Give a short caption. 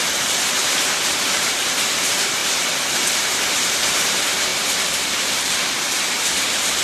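Rain falling steadily on a tin roof, a dense, even patter.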